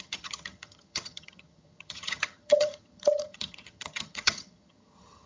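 Typing on a computer keyboard: a quick run of key clicks. Near the middle come two much louder sharp knocks about half a second apart, each with a brief ringing tone.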